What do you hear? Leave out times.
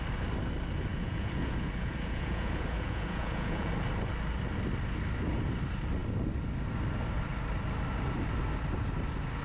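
Wind buffeting on the microphone of a moving vehicle.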